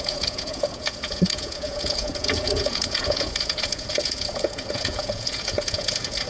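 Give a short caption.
Underwater ambience along a rocky reef: a dense, irregular crackle of small clicks, over a steady high-pitched whine.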